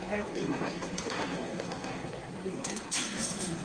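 Indistinct voices murmuring in a large, echoing indoor hall, with one sharp snap, like a clap, about three seconds in.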